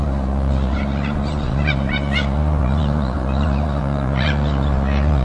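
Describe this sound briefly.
Mack B-61 diesel truck engine running steadily as the truck rolls slowly along.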